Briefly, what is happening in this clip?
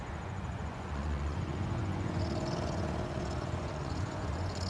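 Heavy highway traffic: a steady mix of car and truck engines and tyre noise as vehicles stream past.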